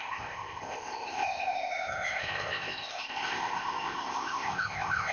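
Siren sounding: one long wail that falls slowly in pitch for about three seconds, climbs back up, then switches to a fast up-and-down yelp near the end.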